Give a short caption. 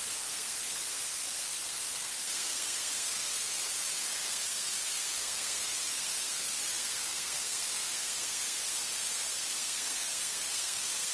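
Loud, steady static hiss with nothing else in it, strongest in the highest pitches: noise from a corrupted video file where the recorded audio should be.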